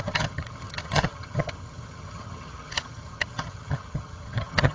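Mountain bike descending a rough, leaf-covered dirt trail: irregular clicks, rattles and knocks from the bike and its tyres jolting over roots and stones.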